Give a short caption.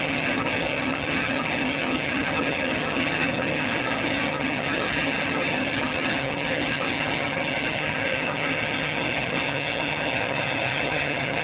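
Engine lathe turning a piston-ring casting under a heavy roughing cut: steady, unbroken machine running with the tool cutting down through the casting's hard chilled skin.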